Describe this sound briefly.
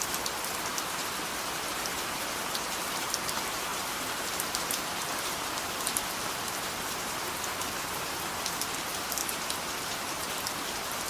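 Steady rain: an even hiss with scattered sharper drop ticks, unchanging throughout.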